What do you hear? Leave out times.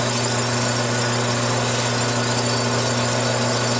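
Metal lathe running at a steady pitch, its cutting tool taking a facing cut across a 50cc two-stroke four-wheeler cylinder head to make the warped gasket face flat again.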